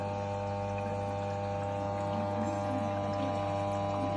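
LG front-loading automatic washing machine running mid-cycle: a steady electric hum with a higher-pitched whine held over it and faint water sounds inside the drum.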